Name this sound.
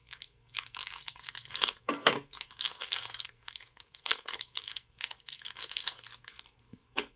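plastic bag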